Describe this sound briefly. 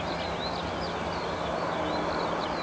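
Distant jet engine noise from an Airbus A320's CFM56 turbofans at take-off power as the airliner lifts off and climbs away.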